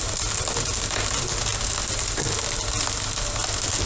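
Fried rice with chicken and egg sizzling in oil in a wok over a gas flame on medium-high heat: a steady, fairly quiet sizzle dotted with fine crackles.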